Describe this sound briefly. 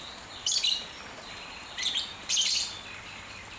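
Birds chirping: about a dozen short, sharp, high calls at irregular intervals, some in quick pairs, with one or two slightly longer whistled notes.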